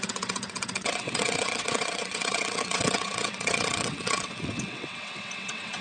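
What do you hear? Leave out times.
A wood lathe's electric motor humming steadily.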